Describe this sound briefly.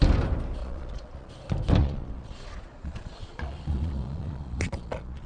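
BMX bike riding on skatepark ramps: tyres rumbling over the concrete, with heavy thuds of the wheels landing.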